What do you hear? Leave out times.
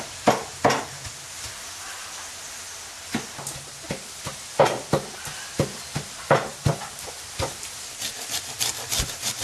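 A cleaver chopping beef on a wooden board into mince.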